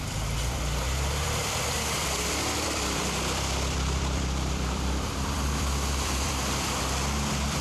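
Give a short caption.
Off-road 4x4 engine running while the vehicle drives through water-filled forest puddles, with a steady rush and splash of water over the engine note.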